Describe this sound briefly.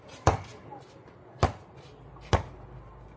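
Basketball bouncing on a concrete court: four hard, sharp bounces at uneven intervals, with a few fainter knocks between them.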